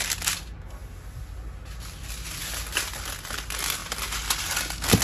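Small plastic bags of diamond painting drills crinkling as they are handled, with a quieter spell about a second in and a sharper click near the end.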